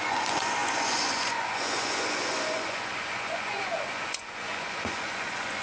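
Steady background hiss with faint, indistinct voices, broken by a single sharp click about four seconds in and a couple of smaller clicks.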